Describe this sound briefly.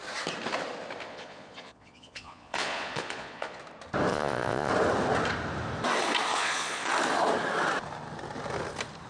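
Skateboard wheels rolling on concrete, with sharp clacks of the board being popped and landing.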